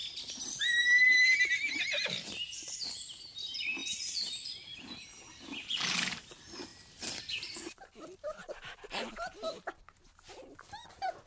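Horse whinnying: one long, loud, wavering neigh about half a second in, followed by shorter calls and a snort-like burst of breath.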